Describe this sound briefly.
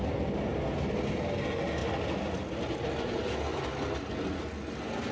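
Heavy New York City sanitation trucks (salt spreaders and plows) running along a snow-covered street, a steady low rumble.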